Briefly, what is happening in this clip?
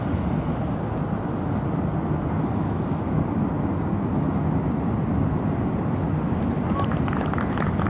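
Steady outdoor background noise, a low rumble that rises and falls slightly.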